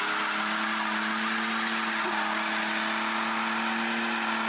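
Ford Mustang V6 held at steady high revs in a burnout, the rear tyres spinning and squealing on the pavement. Both rear wheels spin together because the rear differential is welded.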